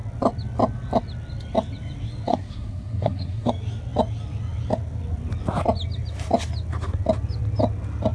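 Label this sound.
chicken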